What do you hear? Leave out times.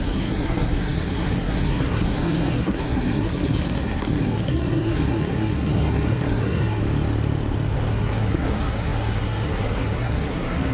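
Motorcycle engine running while riding, its note rising and falling with the throttle, over steady wind rush on the bike-mounted microphone.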